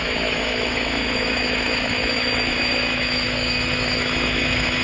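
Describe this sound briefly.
Align T-Rex 600 RC helicopter running: a steady whine from its main rotor and drivetrain as it hovers and flies, the pitch dipping briefly a few times as it manoeuvres. It is being test-flown with its vibration problems repaired.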